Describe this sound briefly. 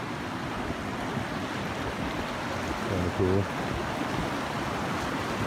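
Fast-flowing mountain creek rushing steadily over rocks and logs.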